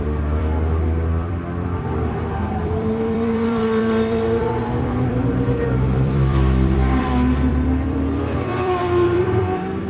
Leicester, UK - british superbikes 2002 ... superbikes ...
british superbikes 2002 ... superbikes qualifying ... mallory park ... one point stereo mic to minidisk ... date correct ... no idea if this was am or pm ..?
14 September 2002, 10:00